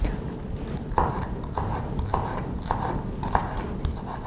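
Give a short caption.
A kitchen knife cutting on a foil-lined tray of fried food.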